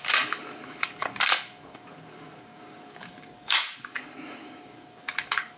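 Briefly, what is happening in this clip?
Series of sharp metallic clicks and snaps from a 1911-style gas airsoft pistol as its slide and hammer are worked by hand.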